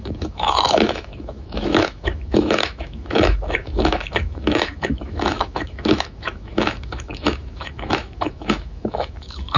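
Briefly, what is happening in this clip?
Tanghulu being bitten and chewed close to the microphone.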